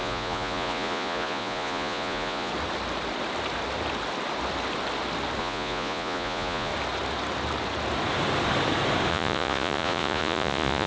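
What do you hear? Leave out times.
Fast creek water rushing over rocks and riffles, a steady hiss of white water.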